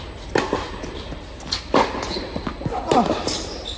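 Tennis ball struck by rackets and bouncing on an indoor hard court during a rally: three loud, sharp hits a little over a second apart with smaller knocks between, each ringing briefly in the large hall.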